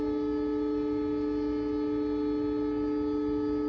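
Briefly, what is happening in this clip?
Air horn of an EMD GT46PAC (WDP4) diesel-electric locomotive, heard from inside the cab.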